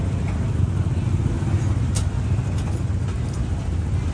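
Steady low rumble of road traffic, with a sharp knock about two seconds in.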